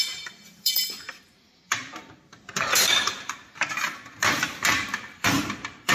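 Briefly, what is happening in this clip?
Hammer striking a sheet-metal balcony cover on a wooden board, folding over the tab at the butt joint.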